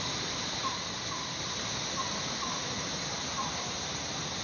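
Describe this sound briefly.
Steady high hiss of forest insects.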